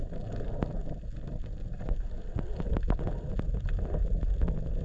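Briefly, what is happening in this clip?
Water heard through an action camera's underwater housing.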